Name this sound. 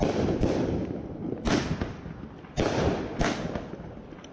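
firework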